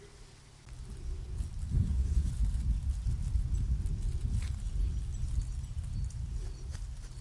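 Low, uneven rumble of wind buffeting the microphone, starting about a second in and cutting off abruptly near the end.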